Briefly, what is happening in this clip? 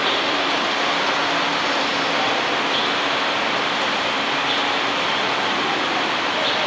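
Steady background hiss in a large room, with a few faint, indistinct short sounds.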